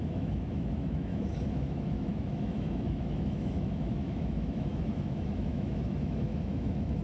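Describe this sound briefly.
Airliner cabin noise in flight: the steady, even rush of the jet engines and airflow heard from inside the cabin.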